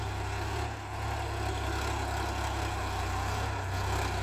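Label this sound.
tractor engine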